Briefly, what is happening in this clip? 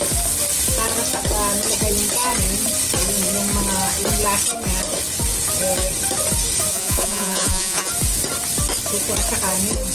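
Garlic and shrimp sizzling in hot oil in a stainless steel wok, with a metal spoon scraping and clicking against the pan as they are stirred.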